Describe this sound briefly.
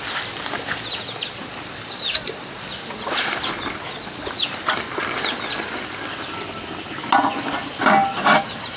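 Chickens clucking, with a steady run of short, high, falling peeps.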